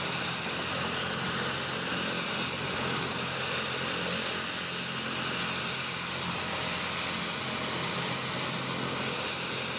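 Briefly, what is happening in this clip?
Kazan Ansat helicopter's twin Pratt & Whitney Canada PW207K turboshaft engines running at ground idle with the rotor turning. It makes a steady high turbine whine over a low rotor hum.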